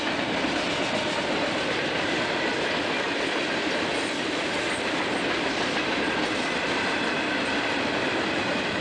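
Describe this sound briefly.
Freight cars of a manifest train rolling past at speed: a steady, loud rumble and clatter of steel wheels on the rails that does not let up.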